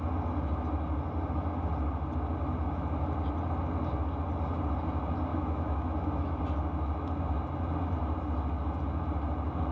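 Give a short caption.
Steady in-flight cabin noise of a Boeing 737-800 heard from a window seat beside the wing: its CFM56-7B engines and the rushing air make an even, deep hum that does not change.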